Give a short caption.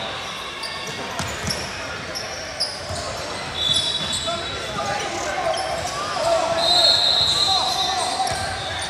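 Echoing gymnasium ambience: a murmur of many voices, basketballs bouncing on the hardwood floor, and a few short, high sneaker squeaks.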